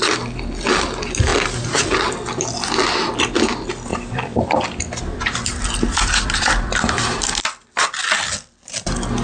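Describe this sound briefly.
Close-miked chewing of crisp, chewy croffles, with many sharp crackling crunches.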